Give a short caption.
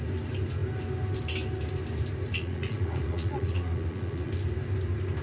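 Hot oil sizzling in a wok as battered tempeh deep-fries.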